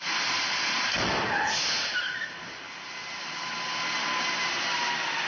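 A loud, steady rushing hiss with a faint thin whistle running through it. It starts and stops abruptly.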